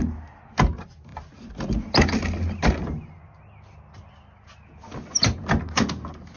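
School bus roof emergency-exit hatches being unlatched and pushed open: several bursts of clunks and rattles. A low steady hum runs underneath and stops shortly before the end.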